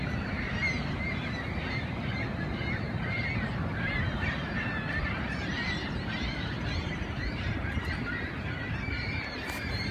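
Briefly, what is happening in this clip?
A large flock of waterbirds calling over one another without pause, a dense chorus of honking cries, over a low steady rumble.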